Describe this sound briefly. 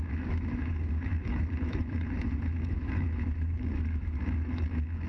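Steady rumble of wind and road vibration on a bicycle-mounted camera's microphone while a road bike rolls along asphalt.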